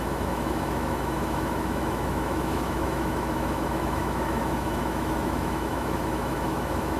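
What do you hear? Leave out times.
Steady background hiss with a constant low hum, unchanging throughout, with no distinct events.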